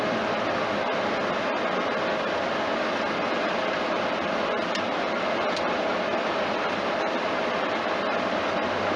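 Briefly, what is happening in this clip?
Steady cabin noise inside a slow-moving car, with a few scattered faint clicks.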